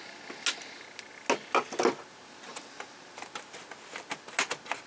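Scattered sharp clicks and light knocks of hands and a tool handling parts inside an open Harman Kardon HK460i stereo receiver's metal chassis, with the loudest few close together about one and a half to two seconds in and another near the end.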